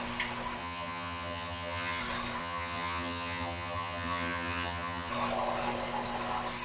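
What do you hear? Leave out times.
Mini lathe running steadily while turning a bronze workpiece: a constant motor and gear hum with an uneven, scratchy hiss of the tool cutting over it.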